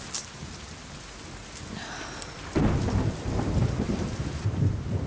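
Steady rain, with a low rumble of thunder that starts suddenly about two and a half seconds in and keeps rolling. A small sharp click comes just after the start.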